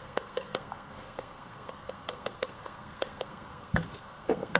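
Soft clicks from a hand-pumped oil can as its lever is worked to squirt oil onto a cartridge oil filter and its housing. The clicks come in short uneven runs of a few per second, with a dull thump about four seconds in and some handling noise near the end.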